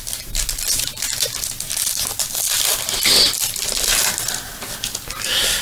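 Foil wrapper of a 2022 Bowman Chrome baseball card pack being torn open and crinkled by hand, an irregular run of crackles and rustles lasting several seconds.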